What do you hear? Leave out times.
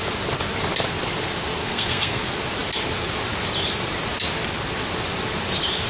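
Small birds chirping: many short high-pitched chirps and calls scattered throughout, some in quick runs, over a steady low background hiss.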